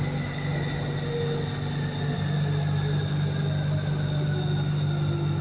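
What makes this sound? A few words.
metro train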